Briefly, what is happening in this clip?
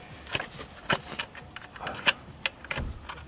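Irregular metallic clicks and clinks of a hand tool working a fastener in a car's engine bay.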